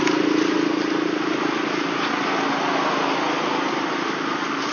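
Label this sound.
vehicle engine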